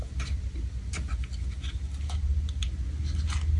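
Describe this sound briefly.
Light, irregular clicks and scratches of tiny beads and a small ball-head pin being fiddled with by hand on a work surface, over a steady low hum.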